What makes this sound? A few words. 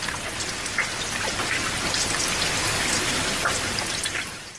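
rain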